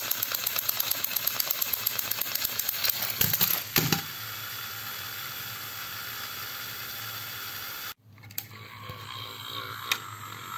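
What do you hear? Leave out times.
Battery-powered toy locomotives running: small electric motors and plastic gears whirring, with rapid clicking and rattling from the gears and wheels on plastic track.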